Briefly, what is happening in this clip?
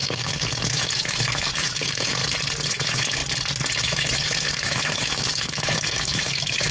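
Steady rush of water churning inside a washing machine drum, unbroken, with a low hum underneath.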